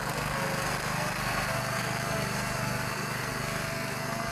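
Riding lawn mower's small engine running steadily at high throttle as the mower pulls through deep, slick mud in a high gear.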